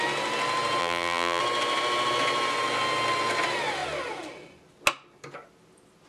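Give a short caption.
Singer sewing machine motor spinning fast to wind a bobbin.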